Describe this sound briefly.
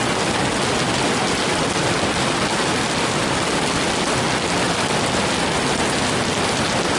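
Heavy rain falling steadily onto puddled pavement. It makes a dense, even hiss of drops splashing into standing water, with faint individual drop ticks scattered through it.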